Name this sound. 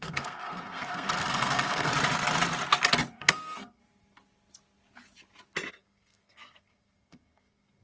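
sewing machine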